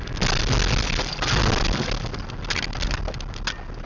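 A car ramming the car ahead, picked up on a dashcam: a loud, rough crunching crash lasting a couple of seconds, over the low rumble of the moving car, with the audio overloaded.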